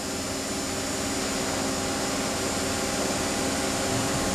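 Okuma & Howa Millac 630H horizontal machining center running through a tool change: a steady mechanical hum with several held tones that grows slowly louder as the machine moves, with a faint click near the end.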